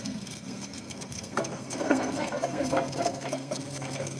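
Electric arc welding on a crankshaft: the arc gives a steady crackling buzz, with a low hum beneath it.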